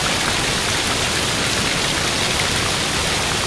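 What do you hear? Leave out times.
Steady, rain-like hiss of falling water.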